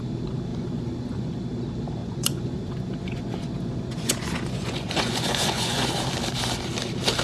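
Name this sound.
eating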